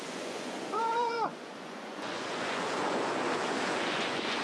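Ocean surf washing onto the beach, with wind buffeting the microphone. A brief pitched note sounds about a second in.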